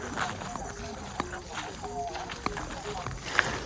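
Footsteps of people walking along a dirt path through tall grass: irregular soft steps, with one sharper step near the end, over faint short pitched sounds in the background.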